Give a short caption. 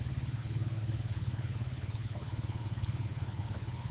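Steady outdoor background: a continuous low rumble, with an even hiss and a thin, steady high whine over it.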